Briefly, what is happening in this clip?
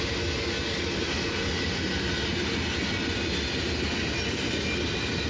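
Empty covered hopper cars of a freight grain train rolling steadily past on the rails, the sound sitting mostly low.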